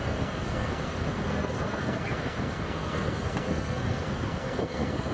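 A two-masted schooner's diesel engine running steadily as the vessel motors along, under a steady rushing noise.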